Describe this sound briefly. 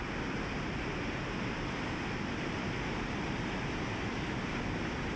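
Ocean surf breaking and washing over a boulder shore, a steady rush of water without pause.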